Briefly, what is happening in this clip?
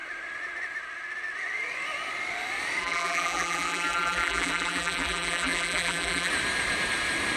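RC truck's motor and drivetrain whining as it drives over rough dirt and gravel.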